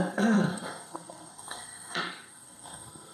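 A man clearing his throat with coughs: two close together at the start, then a single shorter one about two seconds in.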